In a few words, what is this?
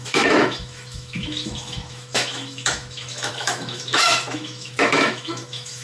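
tool handling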